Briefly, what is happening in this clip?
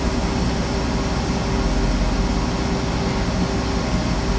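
Chrysler 361 big-block V8 in a Dodge D600 truck, its Carter BBD carburetor freshly rebuilt, idling steadily and smoothly ("purring"), heard from inside the cab.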